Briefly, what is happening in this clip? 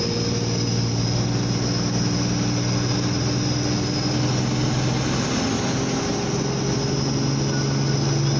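Hino Ranger SG260 truck's six-cylinder turbo-diesel engine running steadily under a heavy load, heard from inside the cab along with road and tyre noise.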